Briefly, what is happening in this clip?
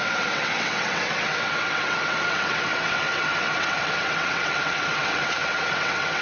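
Electric peanut grinder (a stainless-steel colloid mill) running steadily while grinding peanuts into paste: a loud, even mechanical whir with a constant high-pitched whine on top.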